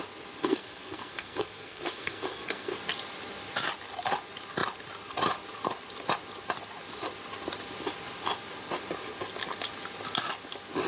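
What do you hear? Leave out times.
Close-miked chewing of a chocolate bar: irregular wet mouth clicks and crunches.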